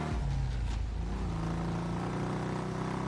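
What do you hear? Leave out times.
Yamaha motorcycle engine revving as it accelerates away.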